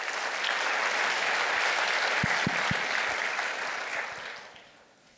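Audience applauding for about five seconds, then dying away. Three short low thumps come in the middle.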